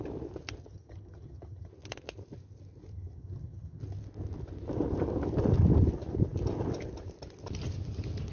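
Wood fire of thin dry sticks crackling, with scattered sharp pops and a low rushing swell that peaks about five and a half seconds in.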